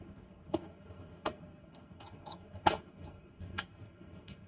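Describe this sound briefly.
A small metal-cased Trendnet gigabit network switch being picked up, turned over and handled on a wooden desk: a scattering of light clicks and taps.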